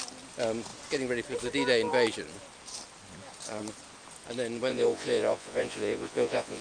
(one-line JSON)
{"title": "Efford Walk Two: Little America - Little America", "date": "2010-09-24 16:12:00", "latitude": "50.39", "longitude": "-4.10", "altitude": "72", "timezone": "Europe/London"}